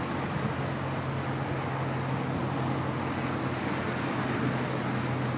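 Steady wash of surf and wind on the shore, with a low steady hum underneath.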